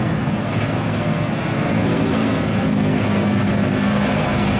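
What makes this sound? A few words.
engine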